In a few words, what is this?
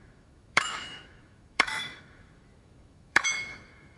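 gunshot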